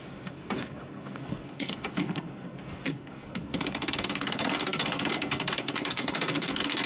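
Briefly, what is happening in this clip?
A sailboat's cockpit winch being cranked to hoist the mainsail on the main halyard: a few single sharp clicks.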